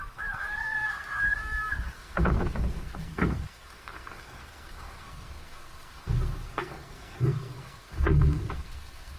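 A rooster crows once near the start, one long call lasting about two seconds. Heavy thuds and knocks follow as camping gear is set down on a slatted bamboo deck, the loudest near the end.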